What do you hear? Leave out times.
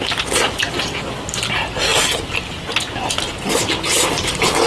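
Eating sounds: slurping hot stewed fish and beef tendon from bowls, with chewing and chopsticks clicking against bowls in short, irregular bits.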